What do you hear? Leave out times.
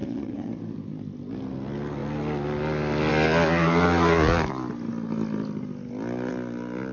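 Dirt-track go-kart engines racing, their pitch rising and falling as the karts lap.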